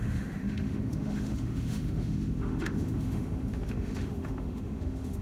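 A steady low rumble, with a few faint ticks and small splashes as hands sort weeds and fish in a bamboo basket standing in the water.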